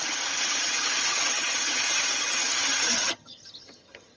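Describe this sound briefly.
Powered toolpost drill built from a Machifit spindle set, drilling holes in aluminium pipe on a mini lathe.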